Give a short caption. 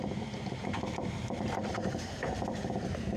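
Interior noise of a Solaris Urbino 18 III articulated city bus on the move, engine and road noise with a steady whine.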